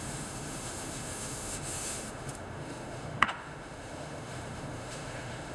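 Sponge rubbing gum arabic across an aluminum lithography plate, gumming the plate to stop the image from darkening: a soft scrubbing that fades out about two seconds in. A single sharp click follows about a second later.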